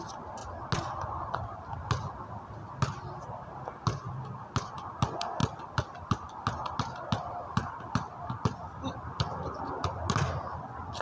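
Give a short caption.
Basketball bouncing on a paved driveway as it is played with the feet: a few spaced bounces.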